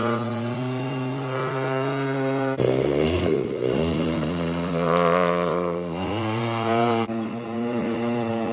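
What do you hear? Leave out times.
Rusi 125 motorcycle engine, a 125 cc single-cylinder, driving a small boat at speed: a steady, loud buzzing drone. Its pitch dips and climbs again a few times and jumps abruptly at several points.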